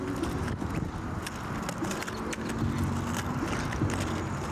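Quad roller skate wheels rolling over a concrete path, a steady rough rumble with scattered sharp clicks.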